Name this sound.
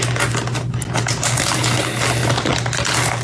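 plastic wrap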